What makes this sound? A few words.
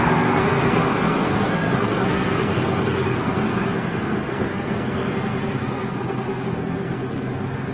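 truck engine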